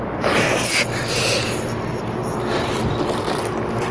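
Plastic bag wrapping on a ceiling fan motor rustling and crinkling as hands grip and tug the fan in its box, with one louder crinkle about a second in.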